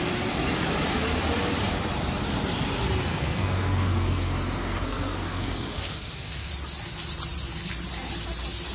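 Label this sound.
cicadas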